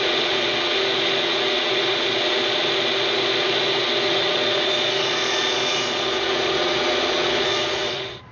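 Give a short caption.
Table saw running steadily with a constant whine as thin mahogany strips are crosscut on a miter sled.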